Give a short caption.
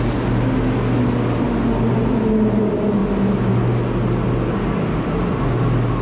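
Rubber-tyred Santiago Metro Line 1 train pulling into an underground station.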